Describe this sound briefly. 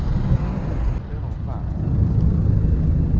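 Outdoor background noise in a busy car park.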